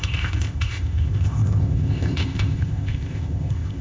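A steady low engine rumble with scattered light clicks and rustles.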